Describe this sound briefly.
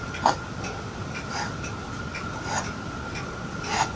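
Kitchen knife cutting through logs of soft curd-cheese dough, its blade tapping a wooden cutting board with each slice.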